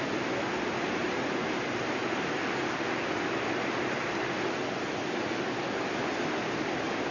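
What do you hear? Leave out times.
Heavy rain pouring down: a steady, loud rush of rain.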